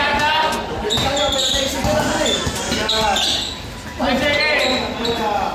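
Basketball dribbled on a hard court: a few separate bounces, under the voices of players and onlookers calling out.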